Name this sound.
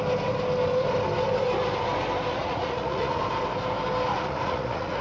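engine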